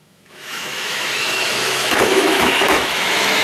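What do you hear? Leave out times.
Liectroux G7 robot vacuum running.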